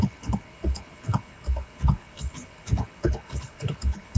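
Computer keyboard keystrokes as a short phrase is typed: faint, separate key taps, about three or four a second at an uneven pace.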